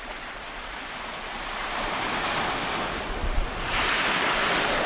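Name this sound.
ocean waves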